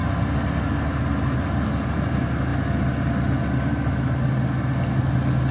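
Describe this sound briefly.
Kubota 135 tractor running steadily while working a field, its engine hum mixed with the whirr of the maize-stalk shredder it drives.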